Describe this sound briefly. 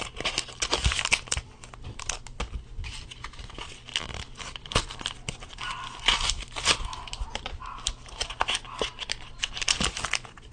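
Pokémon card booster packs being torn open and their foil wrappers crinkled: an irregular run of tearing, rustling and crackling.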